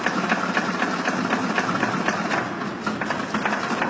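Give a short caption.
A mill steam engine's barring engine running on compressed air, turning the main engine over: a rapid, even mechanical clatter.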